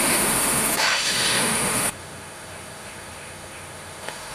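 Scoped air rifle firing a single pellet shot: one sharp crack about a second in, over a steady high insect chirring. The outdoor sound cuts off abruptly about two seconds in, leaving quiet room tone.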